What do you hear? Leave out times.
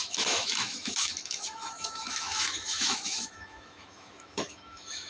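Cardboard shipping box being opened.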